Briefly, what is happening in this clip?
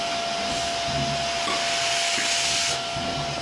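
BR Standard Class 8 Pacific No. 71000 Duke of Gloucester standing in steam, hissing steadily with a steady high note running through the hiss.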